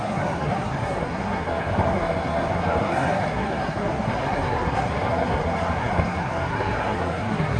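Steady running rumble inside a C151 metro train car travelling along the track, with wheel and motor noise.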